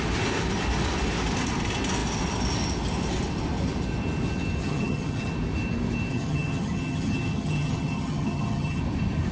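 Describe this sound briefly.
Freight train cars (covered hoppers, tank cars and gondolas) rolling past: a steady low rumble and rattle of steel wheels on the rails.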